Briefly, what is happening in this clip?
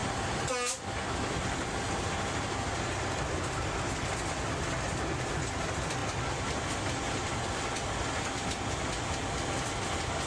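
Cab noise of a Škoda-built BDZ class 44 electric locomotive running at speed: a steady, loud rush of wheels on rail and air.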